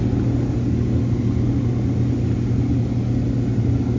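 Steady low mechanical hum made of a few fixed low tones, unchanging throughout.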